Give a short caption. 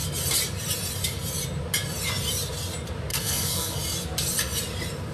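Metal wok spatula scraping and swirling around the inside of a steel wok as the oil heats, making a rasping metal-on-metal scrape in irregular strokes over a steady low hum.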